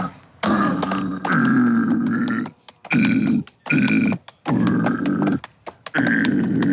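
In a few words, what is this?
human voice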